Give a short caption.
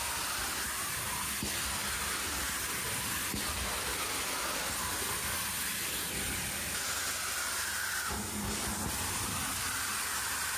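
Carpet-cleaning extraction wand hissing steadily as it sprays water at about 450 PSI into stair carpet and vacuums it back up.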